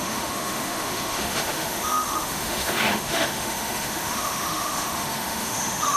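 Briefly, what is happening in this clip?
CNC lathe machining a bar under flood coolant: a steady machine hum with held whining tones and the splash of coolant.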